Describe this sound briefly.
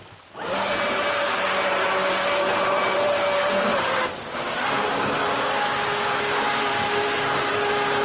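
Electric jet-drive unit for a surfboard, a brushless motor on a budget ESC, run up in a test tub. Its whine rises and falls as the throttle is blipped on and off many times.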